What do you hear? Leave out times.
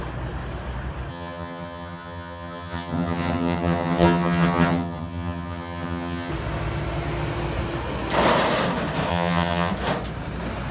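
Large forklift's engine running and revving.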